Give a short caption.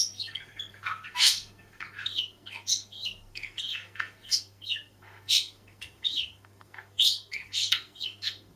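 Budgerigar warbling: a continuous, rapid chatter of short chirps, clicks and squawky notes with a few warbled glides.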